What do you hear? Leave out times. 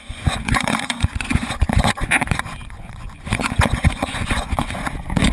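Jostling noise from a GoPro camera strapped to a running, playing dog: a dense run of knocks, rattles and rubbing against the mount.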